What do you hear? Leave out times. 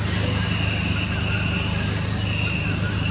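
Outdoor ambience: a steady low hum.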